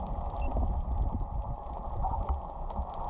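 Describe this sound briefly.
Muffled underwater noise from a camera submerged in the sea: a steady low rumble with water swishing and gurgling around the housing, and scattered short knocks.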